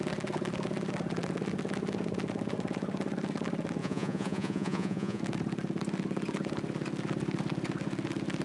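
Engine running steadily, with a fast, even pulsing throughout.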